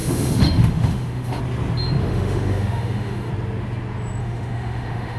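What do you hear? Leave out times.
Cabin sound of a Hyundai New Super Aerocity CNG city bus under way.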